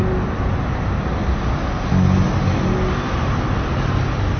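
Steady road-traffic rumble with a low engine hum, swelling briefly about two seconds in as a vehicle comes closer.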